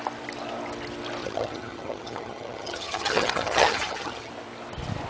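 Swimming-pool water sloshing and splashing against the pool edge under a floating solar cover, set rocking by earthquake shaking, with a louder splash surge about three to four seconds in.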